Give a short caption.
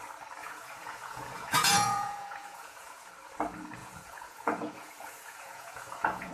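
Thekua dough pieces deep-frying in oil that is only moderately hot, with a soft steady sizzle and fine crackle.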